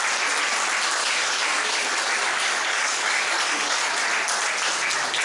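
Audience applauding steadily, a dense clapping.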